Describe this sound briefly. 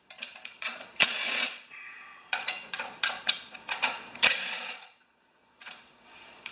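Cordless drill-driver running in short bursts, backing out bolts on top of a Tecumseh mower engine to get at its ignition coil, with clatter of metal tools and parts being handled.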